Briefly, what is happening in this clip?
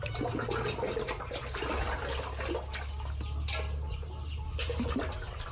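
A flock of ducklings peeping constantly while they paddle in shallow water in a metal basin.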